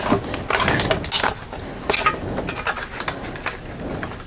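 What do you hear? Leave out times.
Thin aluminum sheet cut from a drink can, with its paper backing, crinkling and crackling as it is handled and flexed after die cutting. Scattered small clicks run through it.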